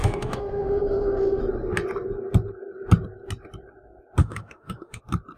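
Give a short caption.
Computer keyboard being typed on: irregular runs of key clicks with short pauses between words.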